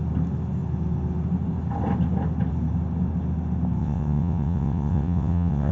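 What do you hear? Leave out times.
Tata Hitachi crawler excavator's diesel engine running steadily under working load as the arm and bucket dig, with a steady hydraulic whine and occasional knocks.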